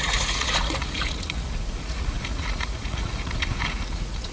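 A hooked peacock bass splashing and thrashing at the water's surface as it is reeled in to the bank, in sharp bursts that are busiest in the first second, over a steady low rumble.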